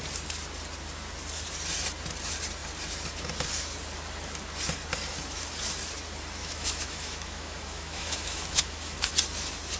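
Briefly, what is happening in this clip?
Banknote paper being folded and creased by hand: faint rustling with scattered sharp crackles as the folds are pressed flat.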